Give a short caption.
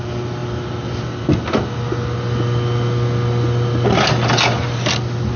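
Dell Inspiron 530 desktop computer running with a steady low hum while its opened metal case and drive bays are handled.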